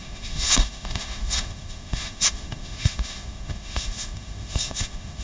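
Magic: The Gathering cards being flipped through by hand: soft slides and light clicks of card stock, with sharper snaps about half a second in, about two seconds in and near the end.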